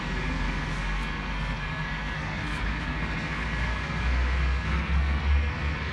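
Steady machinery noise in a stone factory hall, with a low rumble that swells about two thirds of the way through.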